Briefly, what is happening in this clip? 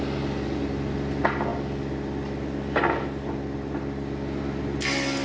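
A woodworking machine's motor running steadily while boards are fed past its spinning cutter. The cutting noise swells in long stretches as the wood passes the cutter and falls back to the motor's hum between passes, with a few sharp ticks along the way.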